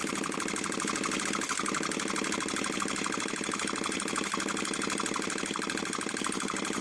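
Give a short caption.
Phil Duclos–design flame-licker (vacuum) model engine running steadily: a fast, even clatter as its valve and piston cycle and the burner flame is drawn into the cylinder on each stroke.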